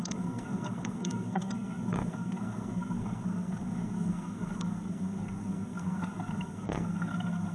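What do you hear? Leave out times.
Bicycle rolling along an asphalt path, heard from a mount on the bike: a steady low rumble of tyres and wind.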